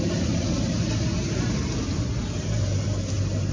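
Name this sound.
vehicle engine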